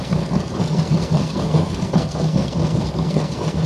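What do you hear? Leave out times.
Easy top-load washing machine agitating in its wash cycle: the motor hums steadily while the agitator churns and sloshes the water in the tub, running normally.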